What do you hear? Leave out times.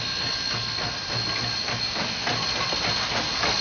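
Steam locomotive's chime whistle blowing three blasts for a grade crossing, the last two long.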